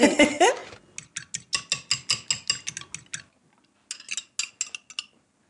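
Rapid light clicking of a utensil against a glass mixing bowl, about six clicks a second for a couple of seconds, then a shorter run about a second later.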